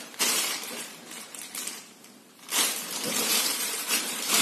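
Plastic packaging rustling and crinkling in irregular bursts as a trekking pole is handled, with a brief lull a little past the middle.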